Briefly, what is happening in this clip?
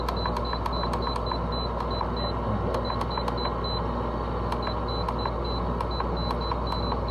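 LG window air conditioner running with a steady low hum from the compressor and fan.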